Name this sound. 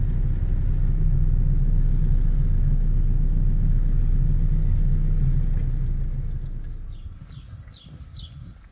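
rumble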